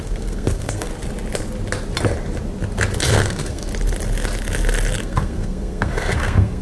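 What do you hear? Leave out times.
Wooden fork and spoon cutting into and prying apart a fried ice cream ball, its crisp fried coating crackling and crunching in repeated short bursts, with scraping of the utensils against the crust.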